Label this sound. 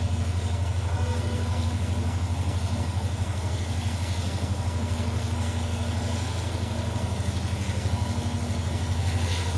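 diesel locomotive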